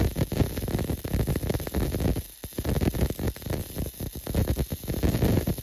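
Flux-core wire welding arc from a Lidl Parkside welder, crackling and sputtering continuously while running a vertical fillet weld, with a short dip about two and a half seconds in.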